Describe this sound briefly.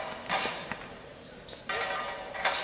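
Steel bridge members clanking and clinking as they are fitted and bolted together.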